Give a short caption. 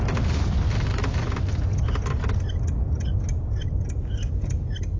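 A steady low rumble under a haze of hissing noise.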